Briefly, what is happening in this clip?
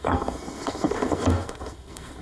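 Irregular knocks, clicks and light rattles of an ABS plastic door panel and its chrome trim molding being handled, shifted and pressed down on a workbench during a test fit.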